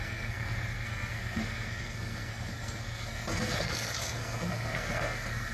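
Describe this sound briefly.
Jeep Wrangler JK's engine running steadily at low speed as it crawls slowly over muddy ruts and rocks.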